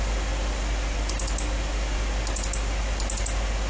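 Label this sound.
computer mouse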